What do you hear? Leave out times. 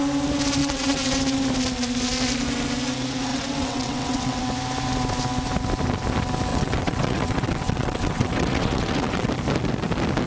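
Multirotor drone's motors whining steadily, heard through its onboard camera, with the pitch wavering slightly.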